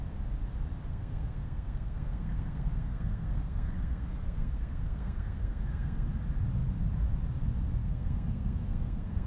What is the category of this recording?
Soundscapes > Nature